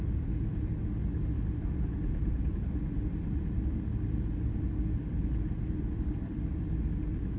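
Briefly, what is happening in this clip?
Boeing 777-300's Rolls-Royce Trent 800 engines at idle thrust while the airliner taxis, heard from inside the cabin as a steady low rumble.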